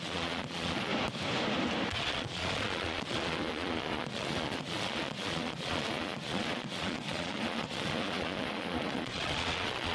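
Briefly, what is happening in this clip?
Aerial fireworks display.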